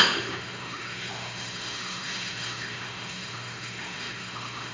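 Two quick clinks of kitchenware right at the start, each ringing briefly, followed by a steady low hum in the kitchen.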